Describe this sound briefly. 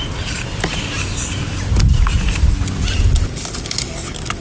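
Dry, dead succulent leaves being plucked and pulled from around echeveria rosettes in a pot: scattered light crackling and rustling.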